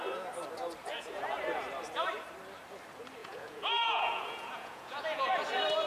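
Voices shouting across a football pitch, with a loud, drawn-out shout about four seconds in.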